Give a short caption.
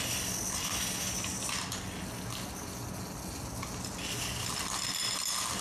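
EZ-Robot JD humanoid's servo motors whining as its arms move, with clicks and the plastic scoop clattering through candy-coated chocolates (M&Ms) against the glass bowl and cup.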